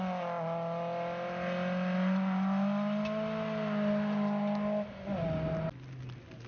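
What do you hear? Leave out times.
Volvo 240 rally car's engine running hard at high revs as it pulls away on gravel, the pitch wavering.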